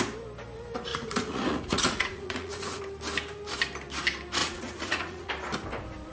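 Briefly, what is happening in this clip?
Typewriter keys clacking in quick, irregular strokes.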